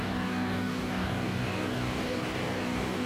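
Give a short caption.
A steady low hum with a fixed pitch over a faint hiss, like a household appliance or fan running.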